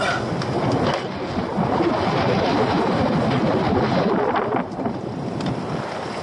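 Wind buffeting the microphone and sea slapping against the hull of a small open fishing boat, with a sharp knock about half a second in.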